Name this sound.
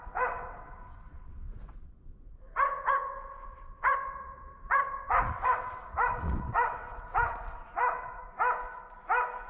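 dog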